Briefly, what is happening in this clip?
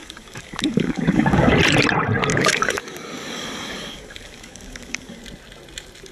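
A scuba diver breathing through a regulator underwater.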